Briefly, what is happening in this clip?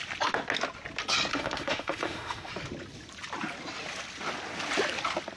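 Water splashing and sloshing around a wooden dugout boat.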